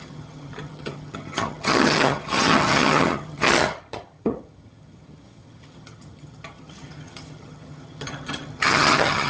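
Cordless drill-driver whirring in short runs as it drives screws into a TV's sheet-metal chassis: a few brief runs about one and a half to three and a half seconds in, and a longer run near the end.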